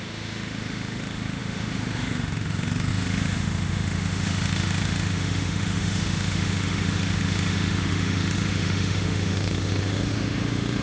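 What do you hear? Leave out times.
Engines of an ATV-towed Rammy brush cutter and the ATV pulling it, running steadily while mowing tall grass.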